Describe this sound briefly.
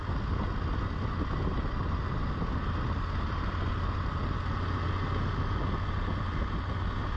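BMW F850GS parallel-twin motorcycle running steadily at road speed, its engine hum mixed with wind rushing over the microphone.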